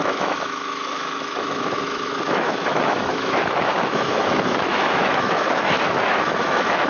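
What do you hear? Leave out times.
Small engine on an electrofishing boat running steadily, with a thin steady whine through it.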